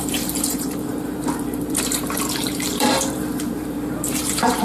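Water poured in a thin stream from a glass measuring cup into a pan of pork steaks and vegetables, trickling and splashing faintly. A sharp knock about three seconds in.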